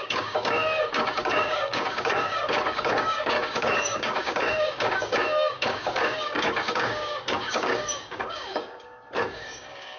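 A shop press working a drift through a Ford Model A distributor body to push out a worn shaft bushing: rapid metallic clicking, about three a second, each click leaving a short metallic ring. The clicking thins out about eight and a half seconds in.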